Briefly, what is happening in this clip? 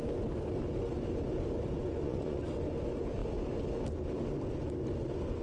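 Steady wind buffeting and road rumble on an action camera's microphone while riding a road bike at about 30 km/h.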